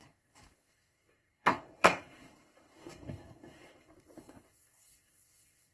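Utensil clacking twice sharply against the meal tray about one and a half seconds in, followed by softer clatter and eating noises as a bite of the mac and cheese is scooped up and eaten.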